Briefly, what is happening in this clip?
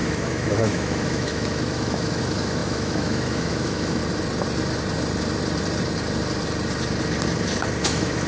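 A few sharp knocks of a hard cricket ball on bat and concrete pitch in a practice net.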